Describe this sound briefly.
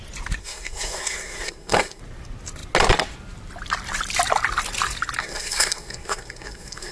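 Hands splashing and sloshing water in a shallow stream, in irregular bursts.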